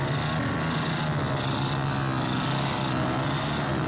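Motorcycle engines, among them a Royal Enfield Bullet's single-cylinder, running steadily at riding pace close alongside.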